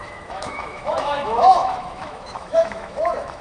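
Raised voices calling out around a longsword sparring ring, loudest about one and a half seconds in, with a few sharp clacks from the sparring just before.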